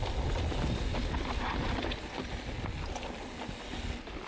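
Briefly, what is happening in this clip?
Wind buffeting the microphone over a YT Capra mountain bike rolling down a dirt trail, with scattered clicks and rattles from the bike.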